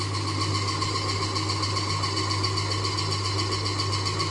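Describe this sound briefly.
Belt-driven commercial wet grinder running steadily under its electric motor, grinding soaked black gram and rice into batter, with a constant hum and a steady whine.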